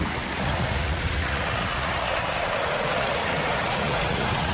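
Shallow stream rushing over stones in small rapids, a steady wash of water, with wind buffeting the microphone underneath.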